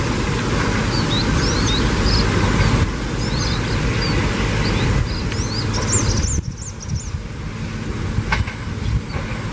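Low engine and wheel rumble of a KAI orange track-recording railcar approaching along a curving line, with many short high chirps over it. The rumble drops abruptly about two-thirds of the way through.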